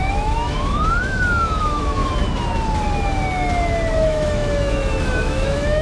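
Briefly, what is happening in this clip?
Emergency vehicle siren wailing in slow sweeps over a steady low rumble.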